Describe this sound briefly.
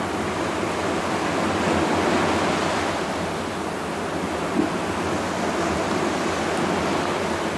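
Steady wash of sea surf.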